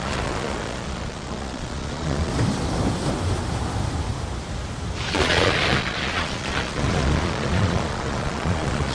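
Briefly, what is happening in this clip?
Steady rain with rolling thunder and a few sharp cracks.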